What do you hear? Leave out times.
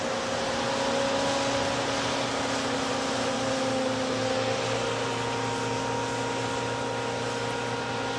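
John Deere C670i HillMaster combine harvester working in wheat, its engine and threshing machinery running as a steady droning hum.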